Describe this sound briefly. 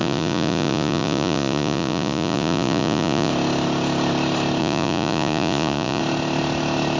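Motorcycle engine running steadily under way.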